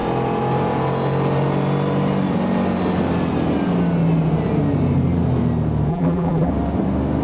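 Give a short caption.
1989 Pontiac Firebird Trans Am engine heard from inside the car while it is driven hard on a race circuit. The engine note climbs and falls back again and again as the car accelerates and slows for corners, loud throughout.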